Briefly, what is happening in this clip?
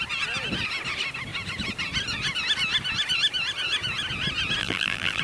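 A large flock of birds calling continuously, many overlapping high calls at once in an unbroken chorus, with a few low bumps underneath.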